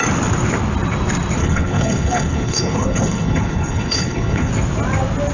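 A few sharp clinks of metal parts or tools being handled, the loudest just after the start and two lighter ones around three and four seconds in, over a faint background.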